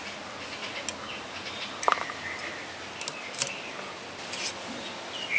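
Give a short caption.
Sharp, irregular clicks of bottle gourd stalks being cut into short pieces on a boti blade.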